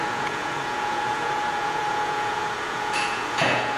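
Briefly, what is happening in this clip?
Steady fan whir with a steady hum tone from a ZM-R720 BGA rework station's fans.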